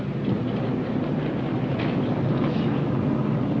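Steady rumble of airliner cabin noise, as the plane rides through turbulence.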